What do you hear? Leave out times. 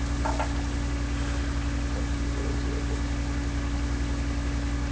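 A steady low hum with hiss, unchanging throughout.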